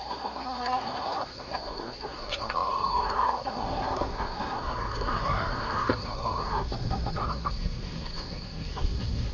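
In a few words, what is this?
chicken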